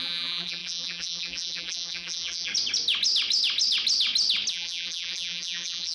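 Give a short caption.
Domestic canary singing a long rolling trill: fast, high repeated notes.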